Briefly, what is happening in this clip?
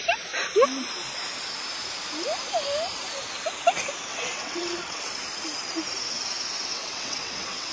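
Outdoor ambience.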